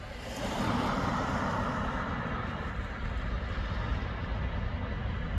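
Road traffic: a vehicle passes close by about half a second in, its tyre noise swelling and then fading, over a steady low rumble.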